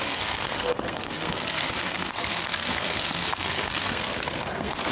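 Fireworks crackling: a dense, continuous fizz of many small pops from crackling golden stars, with a couple of sharper cracks about a second in and about three and a half seconds in.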